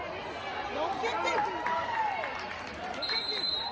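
Several spectators and coaches shouting at once during a wrestling bout, overlapping voices rising and falling, with a few soft thuds on the mat. A thin, steady high squeak comes in near the end.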